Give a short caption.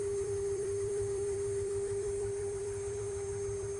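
CNC router spindle running with a steady single-pitched whine as a fine engraving bit cuts checkering into a wooden gun stock.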